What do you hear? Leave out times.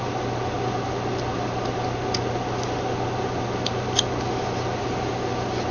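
Pocket knife whittling a small wooden Scottie dog figure: a few short, crisp ticks of the blade slicing off small chips, spaced irregularly, over a steady low background hum.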